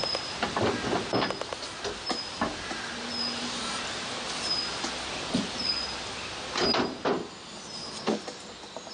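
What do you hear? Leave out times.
Knocks and clatter of a miniature steam locomotive being handled at the track.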